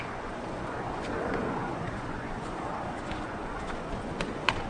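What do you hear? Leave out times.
Soccer ball kicked back and forth on a concrete court: a few sharp taps over a steady outdoor background noise.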